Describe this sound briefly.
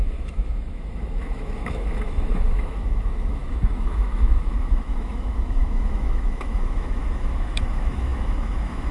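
Wind buffeting a pole-mounted action camera's microphone, over the steady noise of longboard wheels rolling on asphalt.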